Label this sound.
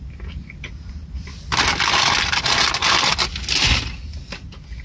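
food wrapper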